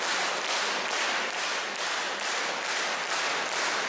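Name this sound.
applause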